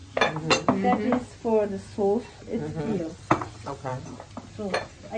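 Glass jars clinking sharply a few times as they are handled and set down on a kitchen counter, over indistinct voices.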